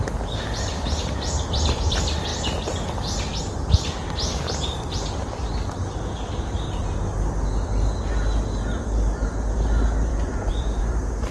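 A bird calls a rapid series of about fifteen short, high notes, roughly three a second, for about four seconds, followed by fainter scattered chirps. Under it runs a steady low rumble, with a single knock about a third of the way in.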